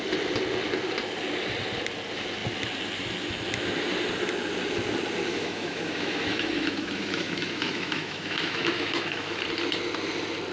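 Model diesel locomotive running along the layout track: a steady low whirr from its motor and wheels, with a run of sharp clicks in the second half as it rolls over rail joints and pointwork.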